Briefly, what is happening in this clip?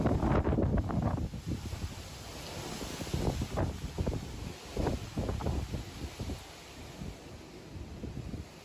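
Strong gusty wind buffeting the microphone.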